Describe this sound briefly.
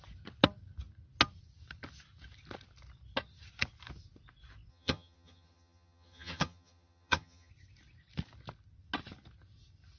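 A digging tool chopping repeatedly into hard, dry, cracked clay, breaking it into clods.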